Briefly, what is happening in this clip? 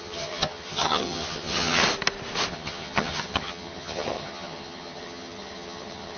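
Laptop being bumped and handled close to its built-in microphone.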